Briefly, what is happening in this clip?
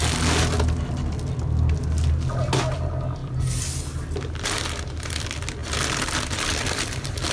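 Plastic packaging crinkling and crackling in irregular handfuls as a clear poly bag of socks and a padded paper mailer are handled and the bag is pulled open.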